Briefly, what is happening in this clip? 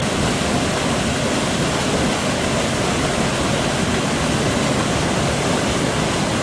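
Paddle wheels of the 1906 paddle steamer Blümlisalp churning the lake water as the ship pulls away from the landing stage.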